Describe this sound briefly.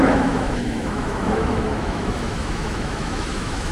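A road vehicle passing by.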